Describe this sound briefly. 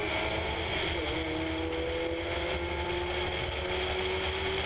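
Spec Miata race car's four-cylinder engine running hard on track.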